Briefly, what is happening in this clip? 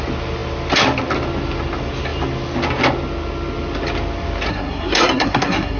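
Kobelco SK120-1 excavator's diesel engine running, with a series of sharp knocks and clanks over the first two-thirds as it works the bucket and load.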